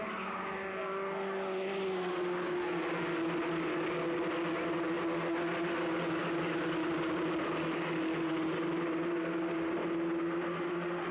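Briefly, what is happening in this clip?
Formula Ford 1600 single-seaters racing, their 1600 cc Ford four-cylinder engines held at high revs in a steady, slightly wavering note.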